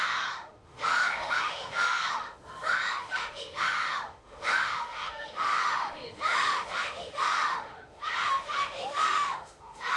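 A crowd of children shouting together in rhythmic bursts, about two shouts a second, like a group chant.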